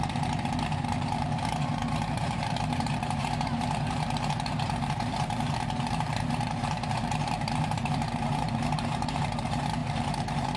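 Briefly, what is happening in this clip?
Big-tyred mud truck engine idling steadily, with no revving.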